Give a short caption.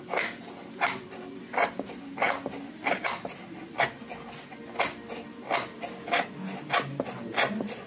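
A kitchen knife shaving a block of palm sugar (gula aren) into flakes on a wooden cutting board.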